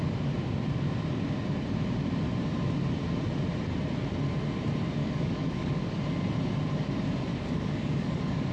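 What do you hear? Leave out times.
Automatic car wash machinery heard from inside the car: rotating cloth brushes and water spraying over the bodywork. It makes a steady rushing noise with a faint constant whine of the motors, and no knocks or pauses.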